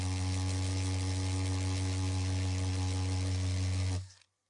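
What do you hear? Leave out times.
Bosch GSB 10.8 cordless drill running steadily in hammer mode.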